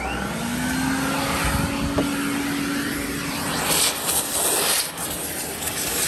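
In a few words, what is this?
vacuum cleaner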